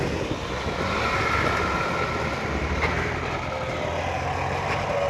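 Engines of 4x4 off-road vehicles running steadily as they drive through deep snow.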